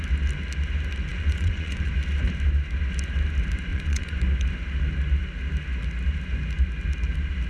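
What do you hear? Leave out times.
A car driving on wet streets, heard through a GoPro mounted on its hood: a heavy, steady low rumble of engine, tyre and wind noise, with scattered small ticks of raindrops striking the camera case.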